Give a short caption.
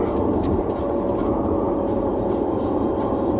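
Steady road and engine noise inside a moving car's cabin, a low rumble with a faint steady hum.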